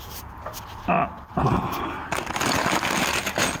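A plastic bag of metal dish-mounting hardware being handled, the bag crinkling and the parts inside clinking, with a few sharp clicks through the second half.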